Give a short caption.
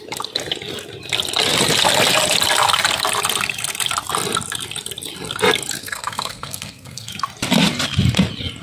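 Water splashing and dripping in a steel basin as hot-water-scalded goat tripe is lifted out onto a steel plate. There are several separate splashes.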